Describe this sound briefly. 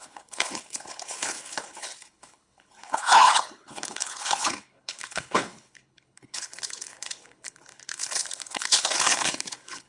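Shrink wrap and foil hockey card packs crinkling and tearing as a card box is cut open and its packs are ripped open by hand, in a run of irregular rustles and rips.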